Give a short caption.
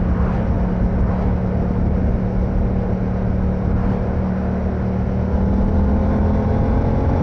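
Yamaha MT-07's 689 cc parallel-twin running through an Akrapovic full exhaust at steady riding revs.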